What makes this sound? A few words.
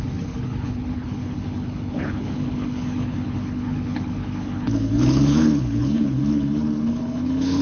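sports car engine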